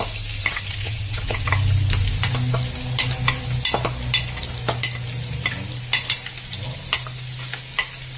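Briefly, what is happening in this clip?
Sausage pieces, chopped onion and garlic dropping into hot olive oil in a frying pan and sizzling, with repeated sharp taps of a wooden spatula scraping them off a plate and against the pan.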